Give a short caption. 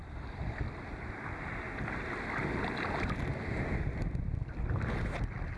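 Strong wind buffeting the microphone, with choppy waves and spray splashing around a kayak as it is paddled into a head wind.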